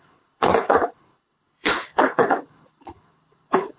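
Plastic parts of a juicer mixer grinder being handled and fitted: short clusters of sharp clicks and knocks, four times.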